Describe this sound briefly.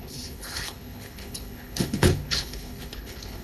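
Steel scissors cutting through pattern paper in a few separate short snips.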